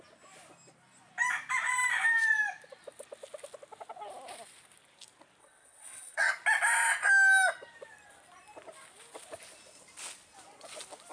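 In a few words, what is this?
rooster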